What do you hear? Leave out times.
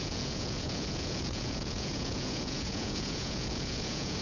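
Steady, loud wind rush on the microphone over a 2005 BMW F650CS motorcycle's single-cylinder engine running at a constant highway cruising speed.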